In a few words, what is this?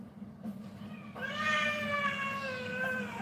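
cat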